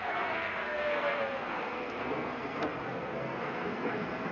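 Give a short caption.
Blue Impulse Kawasaki T-4 jet trainers' turbofan engines roaring steadily overhead.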